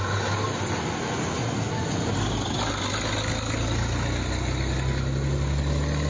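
Truck engine running steadily, with a low rumble that grows louder and rises slightly in pitch about halfway through, under a steady hiss.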